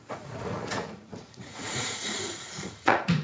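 Someone moving about a bedroom, with soft rustling, then a hiss lasting about a second from one and a half seconds in. Two sharp knocks follow near the end, a drawer or cupboard door banging shut.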